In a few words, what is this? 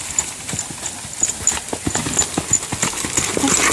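horse hooves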